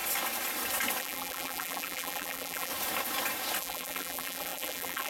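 Footsteps of a group jogging around a hall floor: a faint, quick, irregular patter of many light steps.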